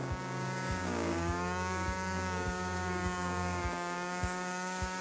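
Small top-handle chainsaw running and cutting into the top of a wooden post to notch a right angle. Its pitch rises about a second in as it bites into the wood, then holds steady.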